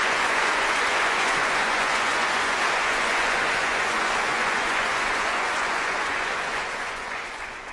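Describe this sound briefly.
Theatre audience applauding steadily.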